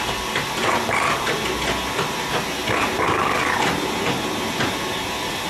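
Kittens playing on a fleece blanket: two short breathy sounds, one about a second in and a longer one about three seconds in, over small scattered clicks and scratches.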